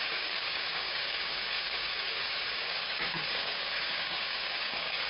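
Beef rouladen sizzling steadily as they sear and brown in a frying pan. There is a brief knock about three seconds in as a roulade is turned with a fork.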